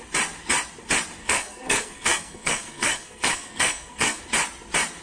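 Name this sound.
diaphragm pump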